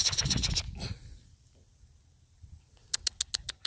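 A person making quick mouth-click calls to summon rottweiler puppies: a rapid run of sharp clicks in the first second, then a quiet stretch, then about eight evenly spaced clicks near the end.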